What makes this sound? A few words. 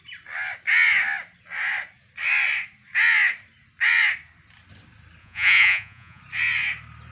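crow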